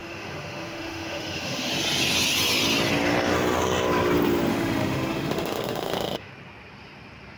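Tour bus driving past close by, its engine and tyre noise building as it approaches and the engine note falling in pitch as it goes by. The sound cuts off abruptly about six and a half seconds in, leaving quieter road noise.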